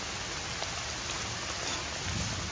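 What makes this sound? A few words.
rain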